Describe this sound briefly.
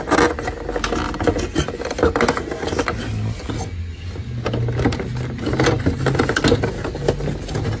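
Scattered plastic clicks, taps and rattles as the inside of an HP Color Laser MFP 178nw laser printer is handled and its parts are fitted back into place.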